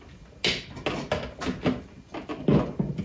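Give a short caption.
Small plastic Lego pieces being handled and rummaged through.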